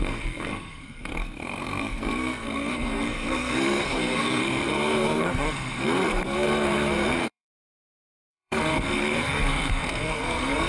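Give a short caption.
Motocross bike's engine heard from the rider's helmet, revving up hard through the gears and dropping back again and again as the rider shifts and rolls off for turns.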